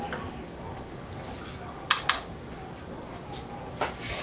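Kitchenware clinking: a click at the start, two quick sharp clinks about two seconds in, then another knock and a brief hiss near the end.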